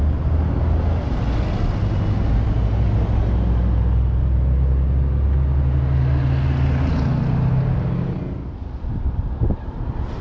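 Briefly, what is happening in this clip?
Heavy diesel semi-trucks passing one after another amid road traffic, engines running and tyres on the road.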